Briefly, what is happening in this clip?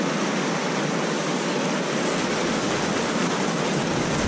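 River rapids rushing around an inflatable raft, a steady noise of churning water that grows louder as the raft moves into the white water.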